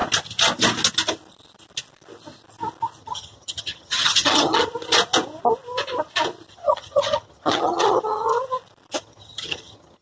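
Chickens in a wire-mesh hutch clucking and giving short squawking calls, most of them in the second half, with bouts of scratchy rustling and clatter as they move about, the loudest near the start.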